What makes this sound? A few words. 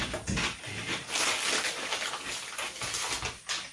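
chip bag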